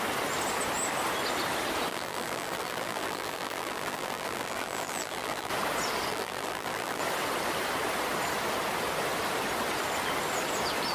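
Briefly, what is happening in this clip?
Steady rushing of running water, like a stream, with faint short bird chirps a few times.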